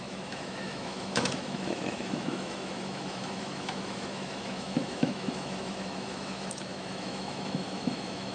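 Plastic washing-machine agitator parts being pushed together by hand: a few scattered knocks and clicks, the sharpest about one and a half seconds in and another at the end, over a steady low hum.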